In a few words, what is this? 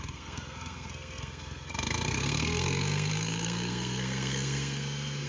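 tractor engine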